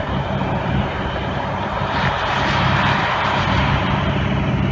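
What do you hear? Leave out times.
Diesel farm machinery running steadily at constant speed: an even engine drone with a broad mechanical hiss over it.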